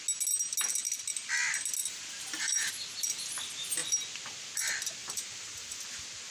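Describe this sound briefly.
Steel spanners clinking and knocking on the opened cylinder head of an Escorts tractor engine.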